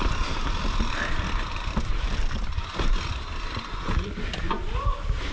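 Mountain bike rolling fast over a rough dirt trail: steady tyre and rushing noise under a low rumble, with irregular knocks and rattles from the bike as it hits bumps.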